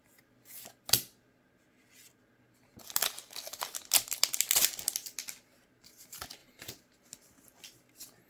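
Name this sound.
trading cards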